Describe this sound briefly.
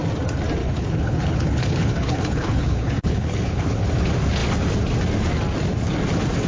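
Steady low rumble inside a coach driving on a gravel road: engine and tyre noise from the unpaved surface fill the cabin, with faint passenger voices in the background.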